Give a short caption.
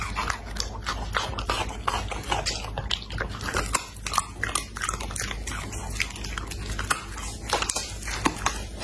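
A dog biting and chewing pieces of raw meat fed by hand, a rapid, continuous run of short clicks and smacks from its jaws.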